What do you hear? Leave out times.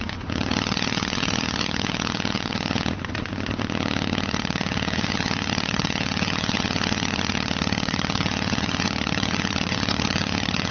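Harley-Davidson Forty-Eight's 1200 cc V-twin running through a Vance & Hines aftermarket exhaust while riding.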